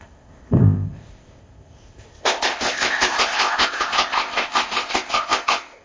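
Two heavy thumps, then a rapid clattering rattle of about eight strokes a second for about three and a half seconds, with a short burst after it: the noise of a staged offstage fight.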